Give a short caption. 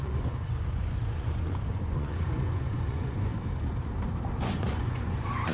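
Steady low rumble of a motorcycle under way.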